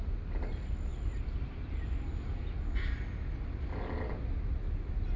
鹽埕區, Kaohsiung City - In the dock
In the dock, Birds singing
Kaohsiung City, Yancheng District, 真愛碼頭, 14 May, 05:47